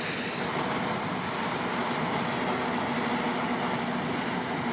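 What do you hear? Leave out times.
Claas Tucano 440 combine harvester running under load while harvesting rapeseed: a steady drone of engine and threshing machinery.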